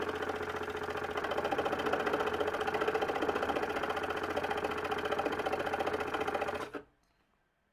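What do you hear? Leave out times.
Electric scroll saw running, its reciprocating blade cutting slowly along a line through a wood board with a steady, fast buzz.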